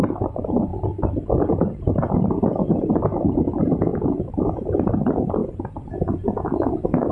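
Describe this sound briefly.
Excavator, heard from inside its cab: the diesel engine and hydraulics rumble densely under load as the steel bucket rakes and scoops gravel.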